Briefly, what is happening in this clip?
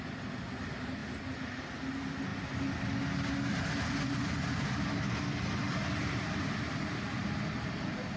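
Electric trains moving through a station: the steady rumble of a train running past.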